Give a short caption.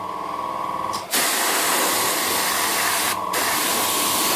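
Airbrush spraying thinned acrylic paint in a steady hiss, over a steady hum.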